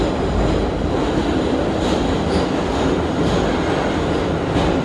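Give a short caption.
1964 Budd R32 subway car running through a tunnel, heard from inside the car.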